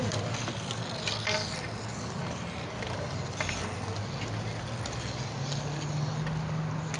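Roller hockey play on an outdoor rink: a few short, sharp clacks of sticks and skates on the rink floor, the loudest about one and a half seconds in, over a steady low hum.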